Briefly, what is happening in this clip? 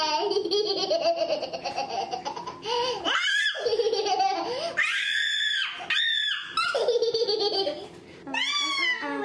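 A toddler laughing.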